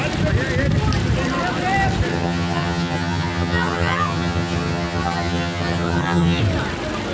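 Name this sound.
voices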